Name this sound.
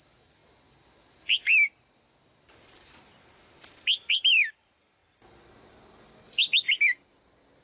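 bulbul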